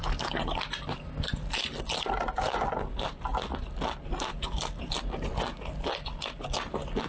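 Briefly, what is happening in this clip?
Close-miked crunching and chewing of raw red chili peppers, dense rapid crunches throughout.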